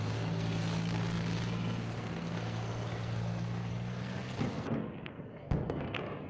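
A BMP-2 infantry fighting vehicle's V6 diesel engine and tracks running steadily as it drives close by. About four and a half seconds in it gives way to a string of sharp shots and bangs at irregular intervals, about five of them, from a gunfight.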